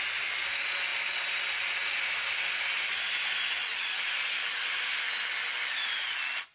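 Cordless drill running steadily as it drives a 12×1.5 mm tap all the way down a head bolt hole in a Cadillac Northstar's aluminium block, cutting new threads. The drill stops suddenly about six and a half seconds in.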